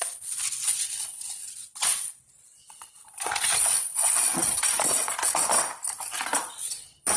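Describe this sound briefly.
Handling noise as a jigsaw is lifted out of its hard plastic carrying case.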